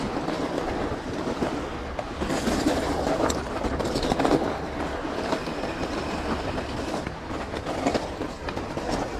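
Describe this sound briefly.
Mountain bike rattling and clattering as it rolls over rough rocky ground: tyres on loose stones and the bike's parts knocking, with irregular sharp knocks.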